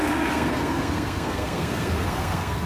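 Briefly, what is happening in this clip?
Class 31 diesel locomotive idling with a steady low engine rumble.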